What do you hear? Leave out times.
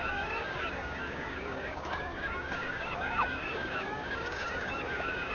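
A flock of birds calling, many short overlapping calls without a pause.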